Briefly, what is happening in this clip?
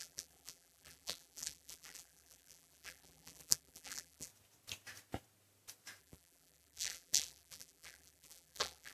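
A kitten chewing crisp radicchio leaves.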